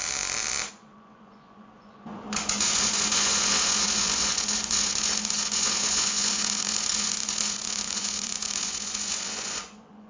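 Wire-feed (MIG) welding arc on steel square tubing, a steady sizzling hiss. It runs for about a second and a half, stops briefly, then runs again for about seven seconds before cutting off. A low steady hum runs underneath.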